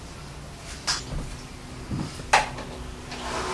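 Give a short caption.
A few scattered light clicks and knocks, as of things being handled in a room, over a faint steady hum.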